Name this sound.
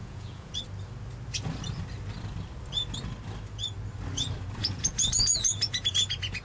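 bird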